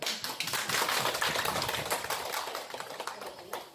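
Audience applauding, many people clapping at once; the clapping dies away near the end.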